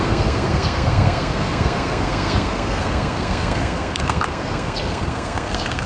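A small bird chirping, single short high chirps that slide downward, every second or two, over a steady low outdoor rumble. About four and a half seconds in there is a brief sharp squeak.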